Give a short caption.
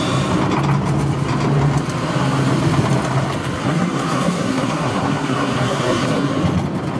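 CAT 330F hydraulic excavator's diesel engine and hydraulics working, the engine note rising and falling as the arm and bucket move.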